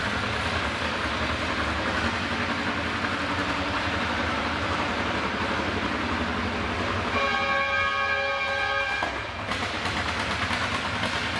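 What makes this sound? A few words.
tractor engine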